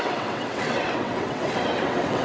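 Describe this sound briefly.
Double-stack intermodal container train rolling past at close range: a steady din of steel wheels on rail with rhythmic clickety-clack as the well-car trucks cross rail joints, and high wheel squeals at times.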